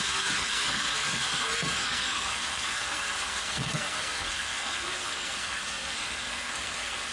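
Chicken pieces and sausage frying in a wok, a steady sizzle that slowly dies down, with a single knock about four seconds in.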